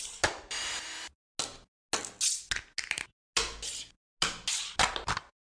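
Small hard plastic toy parts being handled, set down and clicked together: sharp taps, clicks and light knocks in short bursts, each cut off by a sudden silence.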